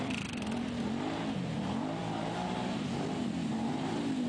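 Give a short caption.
ATV engines revving up and down over and over.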